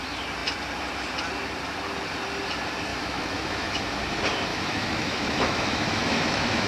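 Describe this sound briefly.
Diesel-hauled passenger train heard from an open carriage window, the locomotive working hard as the train pulls away, with wheels clicking over rail joints.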